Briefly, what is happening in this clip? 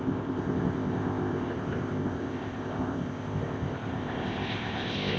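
Steady rain falling over a low hum.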